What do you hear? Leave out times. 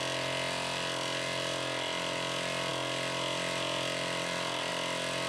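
Toy steam engine's small brass cylinder running on steam from its burner-heated boiler, turning over at a steady speed with an even, mechanical running note.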